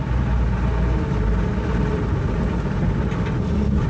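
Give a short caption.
Truck engine running steadily at low speed as the truck creeps over a rough dirt field, heard from the cab, with a few light knocks from the vehicle.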